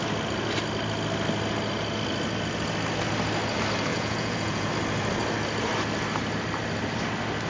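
A steady low hum under a wash of wind and water noise, unchanging throughout, with one faint click about half a second in.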